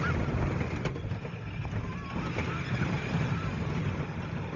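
Wooden roller coaster train rolling along its track: a loud, steady low rumble.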